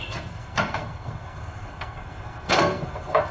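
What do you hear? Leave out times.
Scattered knocks and clunks as an old rear shock absorber on a Chevy Astro van is worked off its upper mounting stud.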